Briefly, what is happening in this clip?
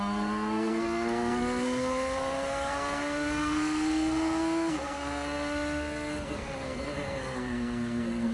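Radical race car's high-revving, motorcycle-derived engine heard from the cockpit on a hot lap.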